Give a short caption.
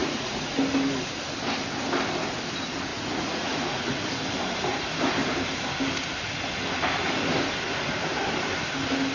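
Austerity 0-6-0 saddle tank steam locomotive working a passenger train as it approaches, the sound of the engine and rolling coaches growing steadily louder.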